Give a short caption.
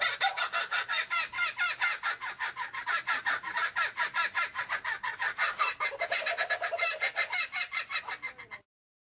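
Laughing kookaburra laughing: long runs of fast, rhythmic cackling calls.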